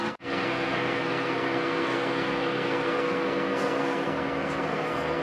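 ARB dual air compressor running steadily, a constant hum, airing up a tire through a hose and air chuck. There is a brief break just under half a second in.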